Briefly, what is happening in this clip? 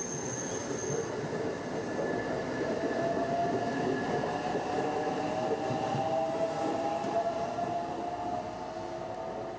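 JR West limited-express electric train pulling out and accelerating, its traction motors whining in several tones that rise slowly in pitch while the wheels rumble over the rails. The sound grows louder as the cars pass.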